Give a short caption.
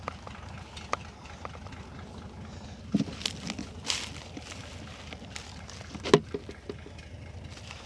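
Dry marsh reeds crackling and snapping and wet mud squelching as they are handled by hand, in irregular sharp cracks and short scuffling clusters over a steady low rumble.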